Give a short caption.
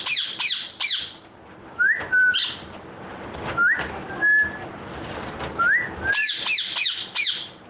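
Pet green parakeets calling: single whistled notes that rise and fall, and three loud runs of quick, harsh repeated screeches, about half a dozen to a run.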